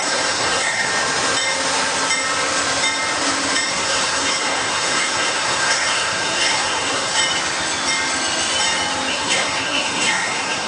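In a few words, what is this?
passenger train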